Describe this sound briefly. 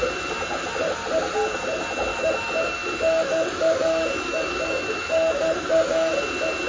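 Stepper motors of a Sapphire Plus CoreXY 3D printer singing as the print head moves at 130 mm/s, in short tones that jump in pitch with each move, over a steady high whine.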